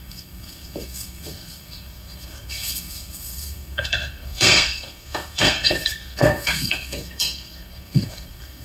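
Screwdriver and small chain-brake parts clicking and tapping against a plastic chainsaw clutch cover: faint rustling at first, then a handful of sharp clicks, the loudest about halfway through.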